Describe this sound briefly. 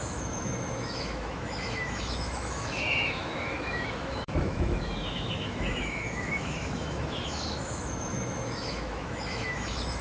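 Small birds chirping over a steady outdoor hiss and low rumble.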